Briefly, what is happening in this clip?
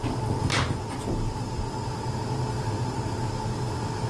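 Hard clicks of a clear resin shell piece and a neodymium-magnet pin being picked up and handled on a tabletop: a faint click.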